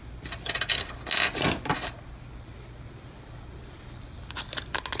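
Light metal clicks and knocks from handling the screws and aluminium housing of an air impact wrench during reassembly. A cluster of clicks with two sharper knocks comes about one and a half seconds in, and a quicker run of clicks comes near the end.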